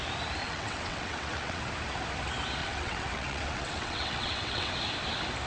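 Steady rush of a flowing stream with a low rumble underneath, and a few faint, high bird calls now and then.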